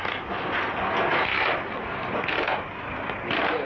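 Playing cards and hands knocking and sliding on a plastic-covered table: a rustling clatter with a few sharp taps near the start and late on.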